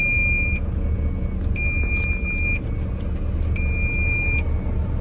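BharatBenz truck's reverse warning beeper sounding four long, evenly spaced beeps, each about a second long with a second's gap, as the tractor-trailer backs up. Under it the truck's diesel engine runs at a steady low rumble.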